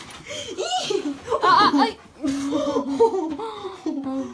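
A girl laughing in repeated bursts, with some high-pitched peaks.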